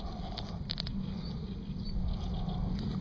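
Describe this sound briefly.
Small scattered clicks and rustling from hands working steel hemostat forceps at a bass's mouth to free a swallowed hook, over a low steady rumble.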